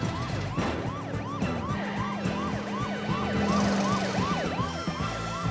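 Police car siren in rapid yelp mode: a quick rising-and-falling wail repeating about three times a second, over the hum of the chase vehicles.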